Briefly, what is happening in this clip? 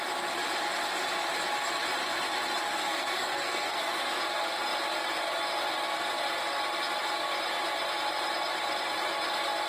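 Small metal lathe running, its turning tool taking a steady cut along an aluminium piston blank to bring its outside diameter down to size. The motor and spindle whine and the cutting noise hold at an even level throughout.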